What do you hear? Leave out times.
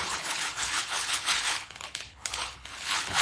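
Hot salted apricot pits crackling and popping as their shells split open after dry-roasting in a kazan, mixed with the rattle of the pits being scooped out and poured into a metal tray. The crackling is dense and made of many quick clicks.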